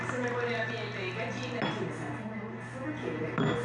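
Ceramic teaware clinking twice, sharp and short, once a little before halfway and again near the end, as a small teapot and cups are set down on saucers. Background television talk and a low hum continue underneath.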